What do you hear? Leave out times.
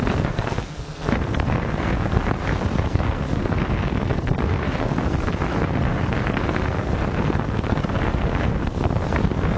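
Wind buffeting the microphone over a running vehicle engine.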